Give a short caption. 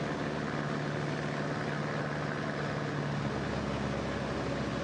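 de Havilland Chipmunk's four-cylinder Gipsy Major engine running steadily in flight, heard from inside the cockpit.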